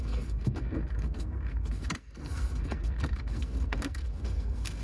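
Plastic clicks and creaks as a Toyota Tacoma's dash bezel is pulled loose by hand and its clips pop free, over a steady low rumble.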